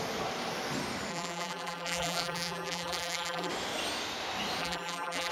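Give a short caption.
Several 1/10-scale electric RC off-road buggies racing together: a steady dense whir of motors and drivetrains, with many whining pitches rising and falling as the cars accelerate and brake through the corners.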